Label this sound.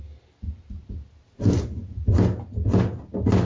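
knife chopping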